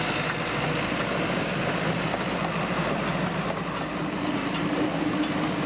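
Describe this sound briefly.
A 2 ft gauge narrow-gauge train, its Alan Keef diesel locomotive hauling open coaches, running past and on along the track.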